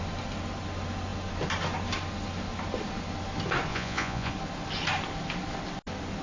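Scattered light clicks and taps, a handful over several seconds, over a steady low hum.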